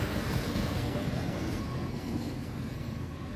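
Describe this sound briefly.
A tractor's diesel engine running steadily, a low even hum.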